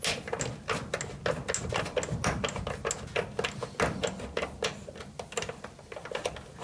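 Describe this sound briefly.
Rapid, irregular clicks and taps of hands working on the parts and wiring around a furnace's draft inducer motor during disassembly.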